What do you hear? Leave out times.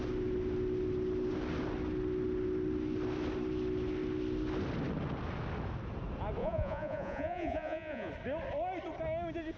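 A Honda 160 cc single-cylinder motorcycle engine runs at a steady highway cruising speed under a constant rush of wind.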